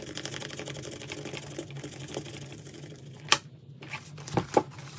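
Metal scratcher tool scraping rapidly back and forth over a scratch-off circle on a laminated card, for about four seconds. It ends with a sharp tap and a few knocks.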